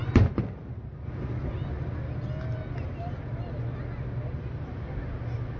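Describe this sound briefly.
Aerial firework shells bursting overhead.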